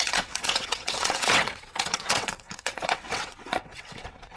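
Plastic toy packaging crinkling and crackling as it is pulled open by hand: a quick run of crackles that thins out toward the end.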